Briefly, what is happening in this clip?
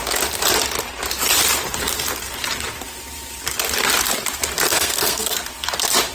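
Plastic candy bags and wrapped candies crinkling and rustling as handfuls of candy are taken out of opened bags, on and off in uneven spells.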